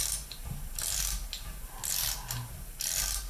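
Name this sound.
torque wrench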